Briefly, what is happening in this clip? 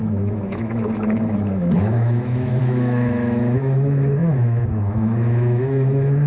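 Remote-control fishing boat's motor running hard on the water, its pitch rising and falling as the throttle changes, with water spraying off the hull.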